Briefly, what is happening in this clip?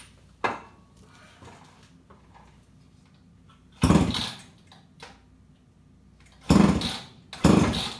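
Jonsered 625 two-stroke chainsaw being pull-started on fuel poured straight into the cylinder.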